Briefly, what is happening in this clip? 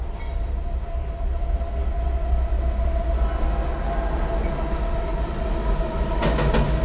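Freight train rolling past on the rails.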